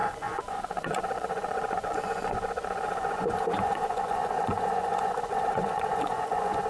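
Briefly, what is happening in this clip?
Underwater ambience: a steady hum of several held tones with scattered clicks and crackles.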